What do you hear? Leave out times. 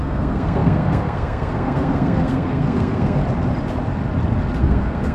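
Wind buffeting the microphone over choppy bay water lapping against a rocky seawall: a steady low rumble with a wash of waves.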